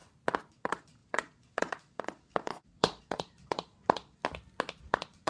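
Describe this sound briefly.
Hooves of a plastic Schleich toy horse tapped on a wooden floor to imitate a horse walking.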